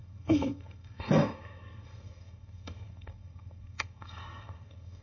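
A drink set down on a hard surface: a short knock, then a louder clunk with a brief ring about a second in. A sharp click and a faint rustle follow a few seconds later.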